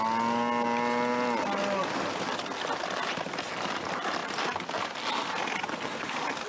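A cow moos once, a loud call of about two seconds that dips slightly in pitch at the end. A rustling noise with small knocks follows.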